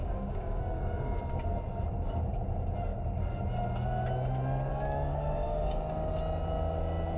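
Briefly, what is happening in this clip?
In-cabin sound of a BMW 325 Group A rally car's straight-six engine running steadily, its revs rising and falling several times as the car accelerates and slows, with scattered short clicks and rattles.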